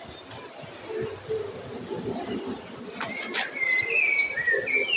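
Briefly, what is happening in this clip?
Birds calling, faint: runs of short, quickly repeated falling chirps, with thinner, higher chirps over them.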